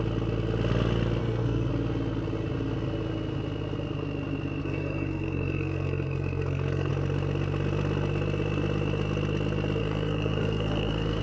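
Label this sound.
engine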